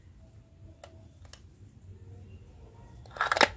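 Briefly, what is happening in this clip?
Hard plastic toy fruit pieces being handled.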